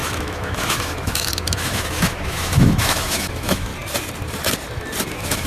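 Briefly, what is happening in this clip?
Black plastic mailer bag crinkling and rustling in the hands as it is slit open with a small cutter and its contents pulled out, in irregular sharp crackles.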